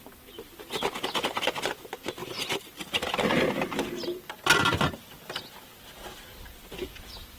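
Boilies rattling in a steam-cooker basket as it is handled and shaken, in two bursts. About four seconds in comes a single loud clank, the loudest sound, as a steamer tier is set down on the pot, followed by a few light knocks.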